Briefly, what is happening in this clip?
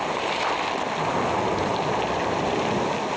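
Sea waves breaking and washing over a pebble beach.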